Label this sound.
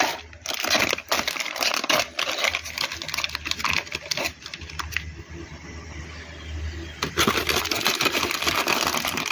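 plastic bag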